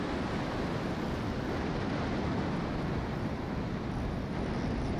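Surf breaking and washing up a sandy beach as a steady, unbroken rush, with wind on the microphone.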